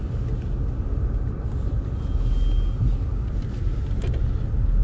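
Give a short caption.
Low engine and drivetrain rumble inside the cabin of a 4x4 crawling slowly over a rough, rutted forest track, with scattered knocks and rattles from the body and interior.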